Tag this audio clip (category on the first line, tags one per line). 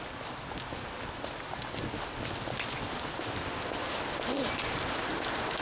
Soundscapes > Urban
cars
walking
traffic